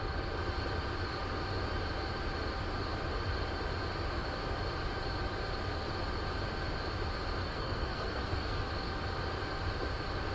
France, Auvergne, WWTP, night, insects, binaural
Moulins, France, 22 May 2011, ~01:00